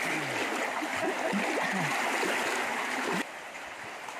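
Water of a small brook running, with scattered splashes. About three and a half seconds in the sound drops suddenly to a quieter, steady rush of water.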